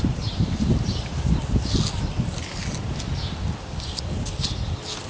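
Soft, irregular rubbing and scraping of a gloved finger smoothing thin-set mortar joints between flexible stone veneer pieces, with short high swishes scattered through it, over a low irregular rumble.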